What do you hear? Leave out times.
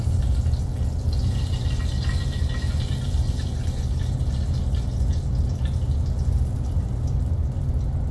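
Cajun sausage frying in butter in a pan.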